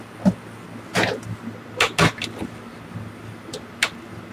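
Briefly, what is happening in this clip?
Scattered small clicks and a brief scrape from a screwdriver and small parts being handled on the plastic bottom case of a partly disassembled Dell Vostro 1100 laptop.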